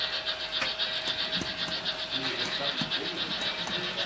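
Sound-equipped On30 model steam locomotive running, its speaker giving a fast, even steam chuff.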